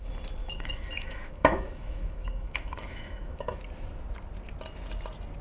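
Metal clinks and light knocks from a large metal bowl being tipped to pour gravy over chicken, with the rings and bracelets on the hands holding it clinking against the bowl; one louder knock comes a little under one and a half seconds in.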